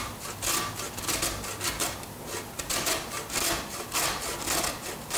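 A peeled beet grated by hand on the coarse side of a stainless steel box grater: a rasping scrape with each stroke, about two strokes a second, uneven in rhythm.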